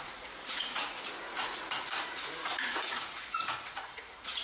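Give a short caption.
Automatic pad printing machine running: irregular clicks, knocks and clatter from the indexing rotary table and the air-driven print heads, with a couple of short hisses.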